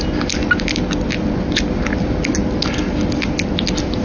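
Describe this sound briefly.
A baby vervet monkey chewing small pieces of hand-fed food, heard as irregular little crunches and clicks over a steady low hum.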